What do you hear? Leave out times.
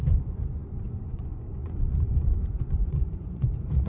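Car driving, heard from inside the cabin.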